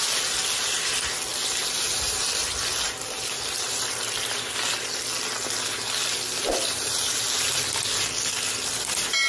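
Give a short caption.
Chayote squash and onion strips sizzling steadily in oil in a nonstick wok over high heat.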